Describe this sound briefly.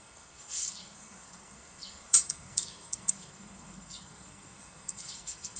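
Stainless-steel parts of a homemade wood stove, made from a perforated cutlery drainer, clinking and knocking together with a steel mug as the stove is put together. Scattered light metallic clinks.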